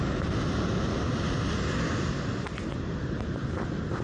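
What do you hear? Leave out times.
Ocean surf breaking on a beach, with wind on the microphone.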